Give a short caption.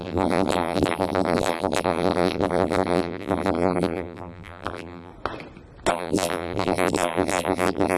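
Handgun shots fired in fast strings.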